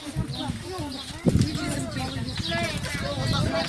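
Overlapping chatter of many children's and adults' voices talking at once, with a sharp knock about one and a half seconds in.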